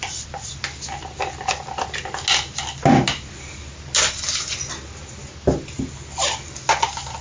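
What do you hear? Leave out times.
Stir stick scraping and tapping around a plastic cup as acrylic paint is mixed.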